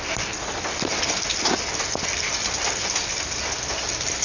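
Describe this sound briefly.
Steady hiss of rain falling on a surface.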